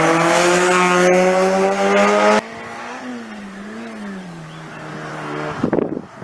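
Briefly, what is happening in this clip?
Race cars on an uphill slalom course with their engines held hard in gear.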